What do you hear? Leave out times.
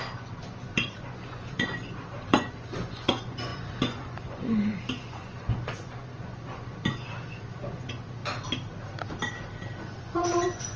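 Metal fork and knife clinking and scraping against a ceramic dinner plate while eating.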